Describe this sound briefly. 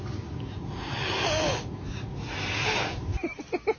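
An angry cat hissing.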